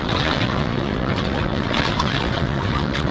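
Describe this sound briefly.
Steady wind and river water lapping against a wooden platform, with small splashes scattered through it.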